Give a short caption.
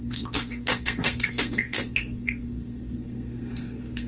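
Trading card packs and cards being handled.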